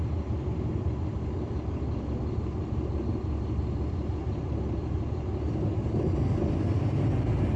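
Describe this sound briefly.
Heard from inside the cabin of a NABI 40-SFW transit bus: its Caterpillar C13 ACERT diesel engine running steadily.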